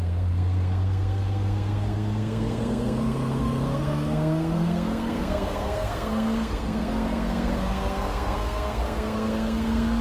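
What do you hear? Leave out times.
Onboard sound of a Lancia Delta HF Integrale's turbocharged four-cylinder engine. It runs at low revs through a slow corner.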